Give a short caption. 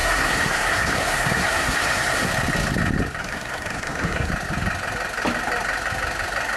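Mercedes-Benz W123 saloon's engine idling loudly and steadily.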